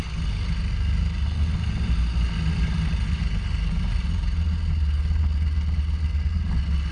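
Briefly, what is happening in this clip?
Suzuki DR800 Big's large single-cylinder four-stroke engine running steadily as the motorcycle rides a dirt track, heard from an onboard camera as a continuous low rumble.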